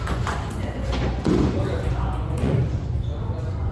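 The end of a table tennis rally: a few light ball clicks, then a single loud dull thud about one and a half seconds in, over background voices in a large hall.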